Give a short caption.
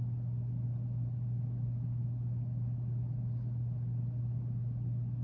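A steady low hum that does not change.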